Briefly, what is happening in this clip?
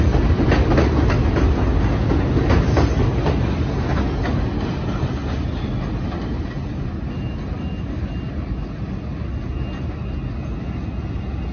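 New York City subway train running past.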